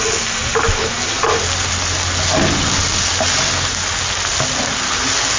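Diced potatoes, onions and freshly added chopped tomatoes sizzling steadily in oil in a wide, shallow metal pan, with a few scrapes and taps of a wooden spatula stirring them.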